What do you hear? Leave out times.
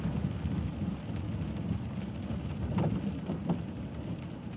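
A car driving in the rain: a steady low rumble of tyres and engine on a wet road, with rain on the car and a few scattered knocks.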